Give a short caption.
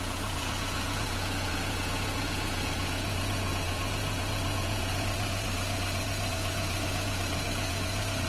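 Dacia's Renault petrol engine idling steadily with the bonnet open, on its first start.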